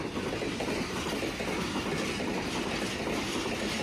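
Pakistan Railways passenger train passing close by: a continuous rumble and clatter of coach wheels running over the rails.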